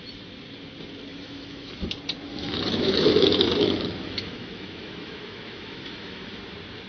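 A few sharp clicks, then a rustling whoosh that swells and fades about three seconds in as a person gets up and moves close past the microphone, over a steady low background hum.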